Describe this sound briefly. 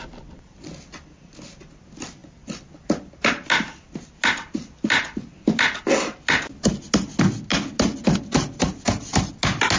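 Kitchen knife chopping on a plastic cutting board.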